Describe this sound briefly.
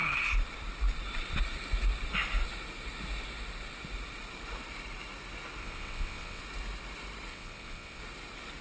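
Small waves washing around shoreline rocks, with wind rumbling on the microphone.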